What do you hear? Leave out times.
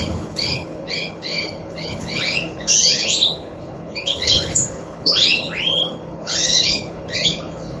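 European goldfinches twittering.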